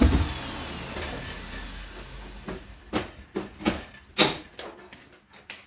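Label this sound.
aluminium panels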